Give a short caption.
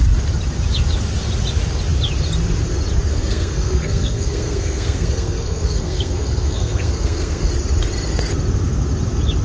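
Insects trilling steadily in one high, continuous tone, over a constant low rumble, with a few short high chirps scattered through.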